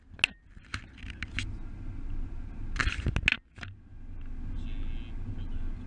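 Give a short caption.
Car driving along, its low road rumble heard from the window-mounted camera.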